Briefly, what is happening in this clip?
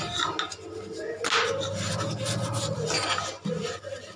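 A rolling pin rolling out a folded paratha of flour dough on a countertop: repeated rubbing strokes back and forth.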